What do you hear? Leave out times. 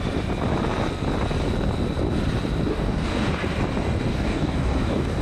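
Wind buffeting the microphone over the running engine and road noise of a motorbike moving at speed on a highway.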